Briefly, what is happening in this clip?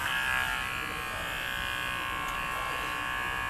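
Electric hair clipper running with a steady buzz as it shaves hair close to the scalp.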